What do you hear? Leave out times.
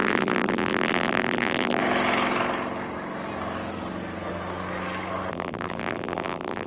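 Aerobatic propeller plane's engine running at high power through aerobatic manoeuvres.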